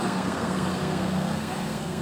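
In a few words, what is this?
background hum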